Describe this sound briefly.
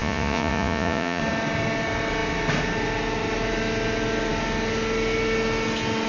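Hydraulic baler's power unit running: a steady machine hum with several held tones over it, the pattern of tones shifting slightly but the level staying even.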